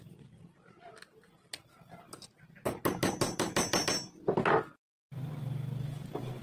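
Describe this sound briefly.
Hammer striking a metal setting tool or punch on leather laid over a steel block, with a sharp metallic ring.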